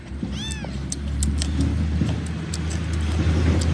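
A motor vehicle engine rumbling low and steady, building in about half a second in. Over it come faint small clicks of chewing and one brief faint cat meow near the start.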